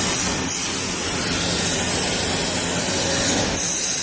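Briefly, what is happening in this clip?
Trumpf laser cutting machine cutting aluminium sheet.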